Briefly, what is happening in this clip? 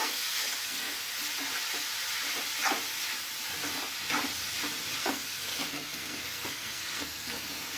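Metal spatula stirring a vegetable-and-paneer mixture in a kadhai, with a steady sizzle of frying throughout. The spatula clicks sharply against the pan now and then.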